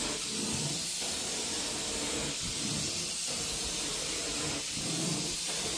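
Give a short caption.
Hot water extraction carpet wand being stroked over carpet, its spray and suction making a loud, steady hiss.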